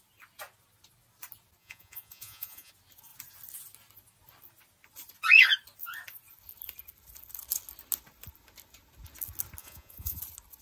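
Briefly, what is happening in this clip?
Cockatiel biting and chewing bamboo leaves with its beak: many small clicks, crunches and leaf rustles in an irregular patter.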